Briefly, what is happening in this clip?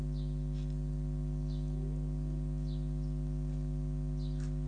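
Steady electrical hum in the recording.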